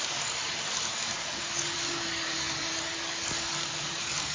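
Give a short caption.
Model train of a 583 series sleeper EMU running past on its track: a soft, steady rolling hiss.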